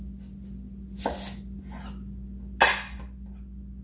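Shun Hikari 6-inch chef's knife cutting into an onion and striking the cutting board: two sharp knocks about a second and a half apart, the second louder and sharper, each with a brief crunchy hiss.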